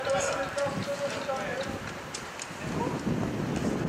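Indistinct voices calling across an outdoor training pitch, with a light patter of running footsteps and scattered sharp clicks on grass.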